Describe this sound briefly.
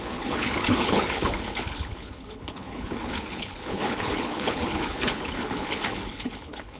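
Lumps of charcoal clinking and clattering in a mangal grill as it is loaded and lit, in several spells of scraping and clicking rattles.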